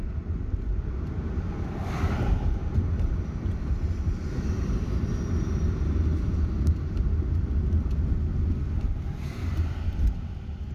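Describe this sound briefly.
Steady low rumble of a car's engine and tyres on the road, heard from inside the cabin while driving slowly through town.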